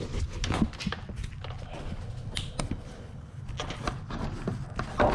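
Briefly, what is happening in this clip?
Plastic front bumper cover of a Kia Optima being pushed and lifted free of its retaining clips: scattered knocks, clicks and creaks of plastic.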